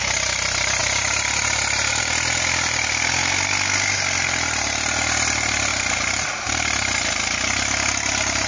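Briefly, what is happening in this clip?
Kubota tractor's diesel engine working as the tractor pushes and grades soil with its front blade, the engine note rising and falling as it works.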